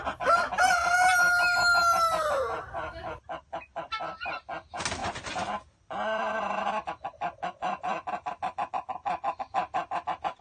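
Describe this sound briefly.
A flock of chickens clucking in a fast, steady patter.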